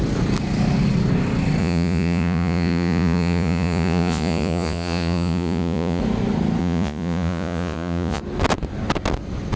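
A motor vehicle engine running steadily with a low hum, which stops abruptly about seven seconds in. A few sharp knocks follow near the end.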